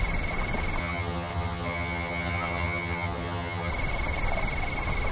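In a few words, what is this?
animal call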